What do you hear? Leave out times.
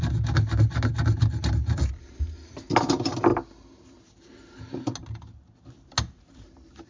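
Hacksaw blade sawing through a copper water supply pipe.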